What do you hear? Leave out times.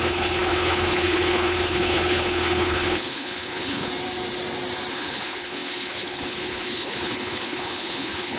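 Abrasive blasting in a sandblast cabinet: the blast gun gives a loud, steady hiss of air and grit against a steel steering spindle.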